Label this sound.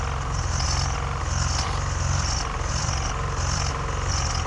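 car starter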